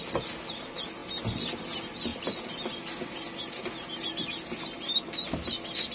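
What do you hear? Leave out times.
Birds and poultry calling.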